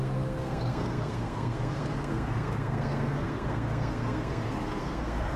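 Steady road traffic noise with a low hum underneath, and a deeper rumble building up near the end.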